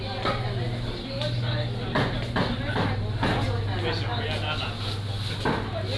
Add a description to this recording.
Old market, Walking in the traditional market